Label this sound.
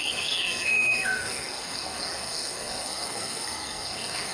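birds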